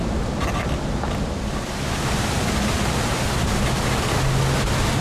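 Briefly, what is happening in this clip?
Water splashing from a large plaza fountain.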